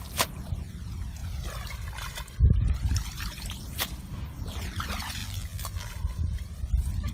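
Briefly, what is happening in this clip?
Shallow muddy water trickling and splashing as people wade and dig in a flooded ditch, with a few dull low knocks. The whole sound carries a slow, repeating sweeping swish.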